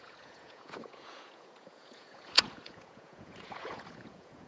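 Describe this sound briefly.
Gusty wind buffeting the microphone in uneven bursts, with a few sharp clicks on top.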